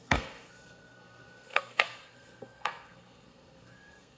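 Plastic snap-lock latches on a glass food container's lid being unclipped: a loud sharp click about a third of a second in, then three smaller clicks over the next few seconds.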